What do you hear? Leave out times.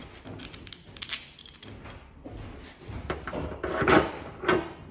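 Plastic spoiler mounting blocks being handled and pressed onto a car's boot lid: a series of sharp knocks and clicks with rustling in between.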